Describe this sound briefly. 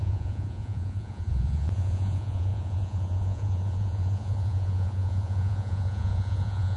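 Dump truck's diesel engine running at raised revs while the hydraulic hoist tips the loaded bed. The engine note is steady, dropping and picking up again a few times.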